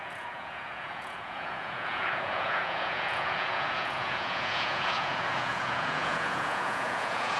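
Airbus A330-200 twin-engine jet airliner landing, its engine noise a steady rushing roar that grows louder about one and a half seconds in as the aircraft passes close by and flares toward touchdown.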